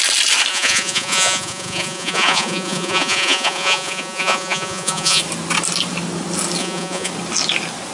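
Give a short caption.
Close-up chewing of a lettuce-wrapped chicken burger: crisp iceberg lettuce crunching in irregular bites and chews.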